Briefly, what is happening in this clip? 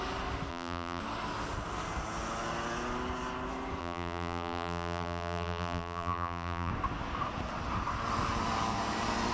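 A pack of Rotax Mini Max two-stroke racing kart engines running together. Several engine notes overlap, each rising and falling in pitch as the karts brake and accelerate through the corners.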